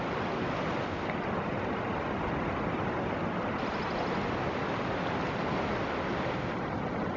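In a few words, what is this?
river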